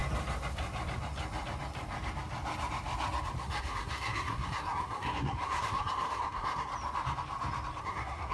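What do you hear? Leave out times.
Cockerill vertical-boilered tank steam locomotive moving off.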